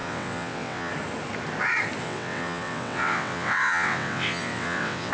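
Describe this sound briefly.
A crow cawing repeatedly.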